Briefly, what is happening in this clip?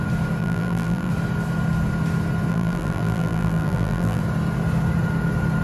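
Heavy diesel farm machinery running loudly and steadily. In the first shot a steady high whine sits over a low engine hum.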